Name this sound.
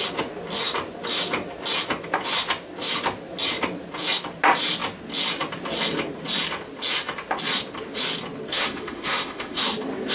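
ratchet wrench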